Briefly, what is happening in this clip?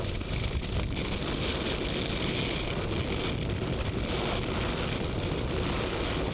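Steady rush of freefall wind buffeting a helmet-mounted camera's microphone.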